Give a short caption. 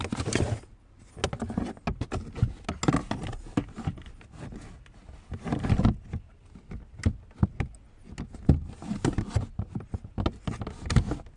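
Irregular knocks, thuds and clicks with short bursts of rustling, like objects being handled and set down, at uneven intervals.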